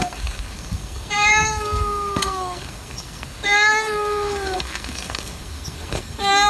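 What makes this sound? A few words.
cat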